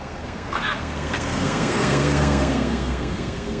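A vehicle driving past close by: its engine note and tyre noise swell to a peak about two seconds in, then fade.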